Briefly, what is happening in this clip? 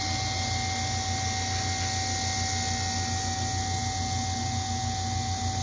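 A steady low mechanical drone with a constant whine running through it, over a faint high hiss.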